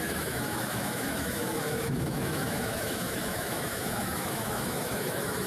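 Flying Scotsman steam locomotive giving off a steady hiss of escaping steam, with one brief low thump about two seconds in.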